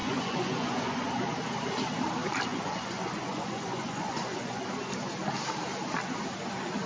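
Steady forest ambience: an unbroken high insect drone over a constant hiss, with a few faint short clicks, one about a third of the way in and two more past the middle.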